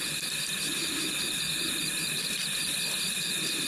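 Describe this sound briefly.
Night insects chirping.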